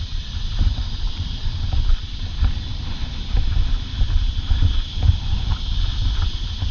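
Mountain bike ridden fast down rocky singletrack, heard from a helmet-mounted camera: wind buffeting the microphone with a steady low rumble, and the tyres and bike clattering over rock and roots in many short knocks.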